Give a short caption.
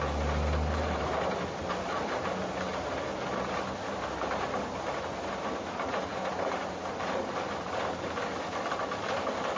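Rain pattering steadily on a window, a dense run of small drop ticks over a hiss.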